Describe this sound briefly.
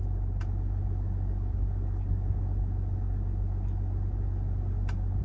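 Steady low hum of a stationary car heard from inside its cabin, with a few faint clicks.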